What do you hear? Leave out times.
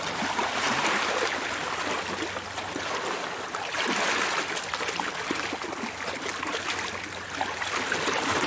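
Ocean surf.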